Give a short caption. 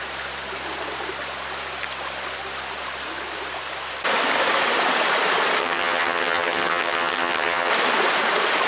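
Shallow forest creek running over stones and small rapids, a steady rushing and burbling of water.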